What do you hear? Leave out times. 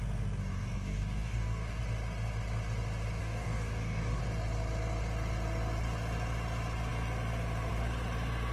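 Diesel engine of heavy earthmoving equipment running steadily.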